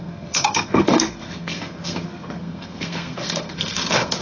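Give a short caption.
Kitchen utensils and dishes clattering.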